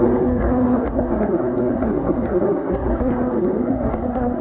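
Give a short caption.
An ensemble of djembe hand drums played together in a dense, continuous rhythm, with a steady held tone underneath.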